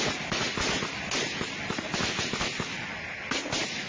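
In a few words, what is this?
gunfire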